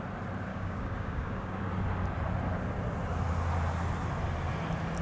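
A passing engine: a steady low hum over a rush of noise that builds to a peak about three and a half seconds in and then eases slightly.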